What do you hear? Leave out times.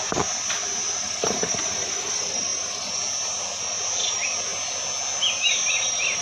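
Steady high-pitched insect chorus over quiet outdoor background.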